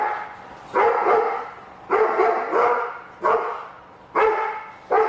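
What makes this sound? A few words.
dog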